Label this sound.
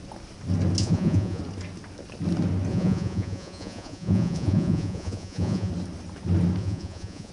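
drum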